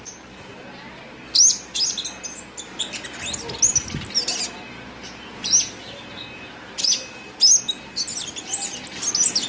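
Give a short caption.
A caged sunbird singing.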